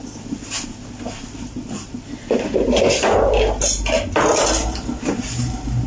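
Kitchen pots and utensils being handled: a few faint clinks, then several knocks and clatters of metal cookware starting about two and a half seconds in.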